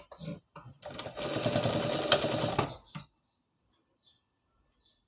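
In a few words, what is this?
sewing machine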